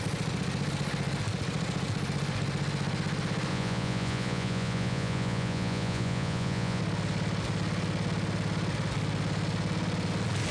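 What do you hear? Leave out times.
The 8 hp Briggs & Stratton single-cylinder engine of a 1979 Toro 826 snowblower runs steadily on a test run after its governor linkage was adjusted. The engine has been brought back to life after sitting unused a long time.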